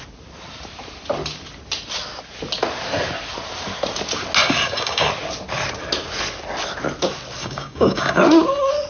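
Boston terrier grumbling and whining for attention in a run of short throaty noises. About halfway there is one sharp, loud snap, and near the end a longer pitched whine that bends up and down.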